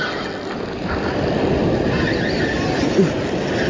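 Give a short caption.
Surf breaking and washing up the beach in a steady rush.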